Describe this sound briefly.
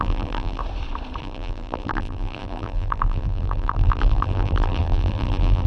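Mountain bike ride down dry dirt singletrack, heard from a GoPro on the bike: a steady low rumble of wind and tyres on the trail, with constant rattling and clicking as the bike runs over rough ground.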